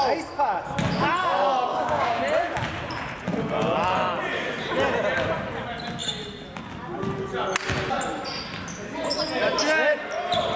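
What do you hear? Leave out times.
A basketball being dribbled on a hardwood gym court, with the voices of players and spectators talking and calling out all through.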